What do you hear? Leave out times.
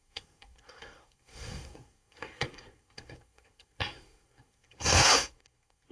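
Handling noise from a handheld camera: scattered clicks and knocks.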